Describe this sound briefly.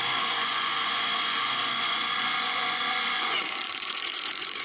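Ozito 18V cordless driver sinking a self-drilling deck screw into timber decking. It starts with three short trigger bursts.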